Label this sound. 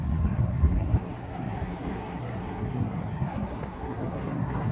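street ambience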